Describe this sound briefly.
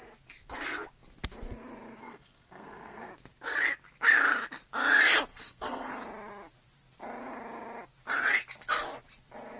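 Puppies play-fighting: a puppy growls in about fifteen short, separate bouts.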